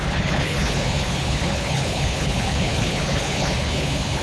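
Steady rushing of air and cockpit noise inside a small aircraft in flight during aerobatic manoeuvres.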